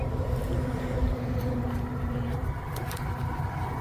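Portable generator running steadily and quiet, a low even hum, with a couple of light clicks about three seconds in.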